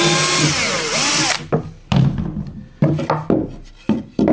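Cordless drill pre-drilling a hole through wood, running steadily, then winding down in pitch and stopping about one and a half seconds in. After it come about six sharp knocks of the wooden piece and clamps being handled.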